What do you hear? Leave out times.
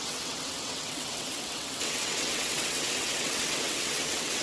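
Waterfall pouring over rock.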